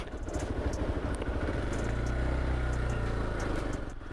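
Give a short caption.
Hero XPulse 200 4V's single-cylinder engine running under way on a rough, unpaved mountain road. Frequent sharp knocks and rattles come from the bumps.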